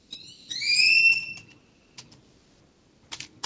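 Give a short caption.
Computer keyboard keystrokes, scattered clicks in small clusters.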